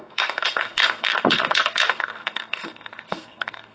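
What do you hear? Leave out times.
Sheet of cardboard being handled and pressed against a van's rear door frame as a paint mask, crinkling and scraping with sharp clicks.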